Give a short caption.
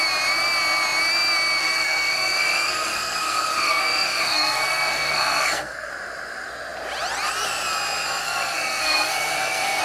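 Ryobi One+ HP 18V brushless 7-1/4" circular saw ripping lengthwise through a pressure-treated 4x4 at full blade depth, its motor whine wavering under the load.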